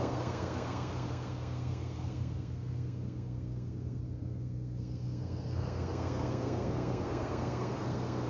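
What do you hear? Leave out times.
Small waves breaking and washing up a sandy beach.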